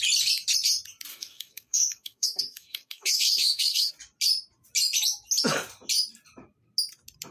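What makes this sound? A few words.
lovebird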